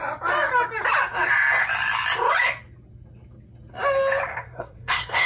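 Amazon parrot squawking in harsh calls that glide up and down in pitch: a long run of calls, a pause of about a second and a half, then a short call and a louder one near the end.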